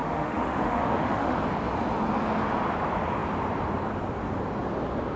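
Steady rumble of distant vehicle noise, swelling a little over the first couple of seconds and then easing off.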